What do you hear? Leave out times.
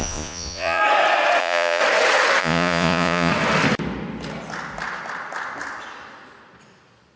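Table tennis rally: the ball clicks sharply off bats and table, with short high shoe squeaks on the court floor.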